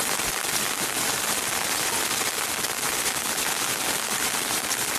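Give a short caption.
Steady rain falling on hard surfaces, an even hiss of many drops, with a few soft low thumps scattered through it.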